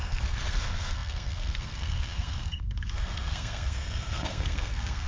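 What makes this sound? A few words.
flowing water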